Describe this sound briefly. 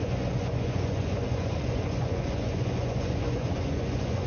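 Gleaner M3 combine running steadily while picking corn: engine and threshing machinery in one constant drone.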